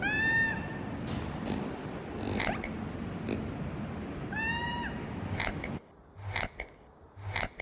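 Ring-tailed lemur giving two short meow-like calls, about four and a half seconds apart, with sharp clicks in pairs between and after them.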